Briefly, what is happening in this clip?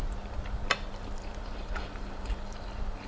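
Close-miked chewing and biting of roti john, a filled bread sandwich with chicken, sausage and cheese, eaten by hand: wet mouth sounds with small clicks and soft crunches.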